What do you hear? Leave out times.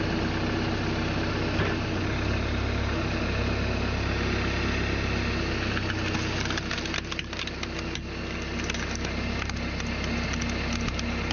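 A homemade tractor's engine runs steadily, driving a hydraulic log splitter, while its ram forces logs onto the wedge and the wood cracks and splinters apart.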